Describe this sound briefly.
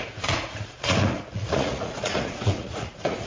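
A cardboard shipping box being opened by hand: irregular rustling and scraping of the flaps and cardboard, with a few sharper knocks.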